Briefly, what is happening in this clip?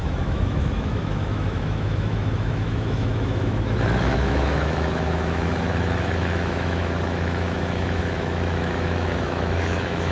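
Moving diesel train heard from an open carriage window: a steady engine drone over running and wind noise.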